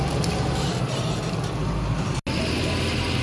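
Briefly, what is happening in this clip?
John Deere 7530 tractor's six-cylinder diesel engine running steadily under load while pulling a reversible plough, with a thin steady whine over the engine.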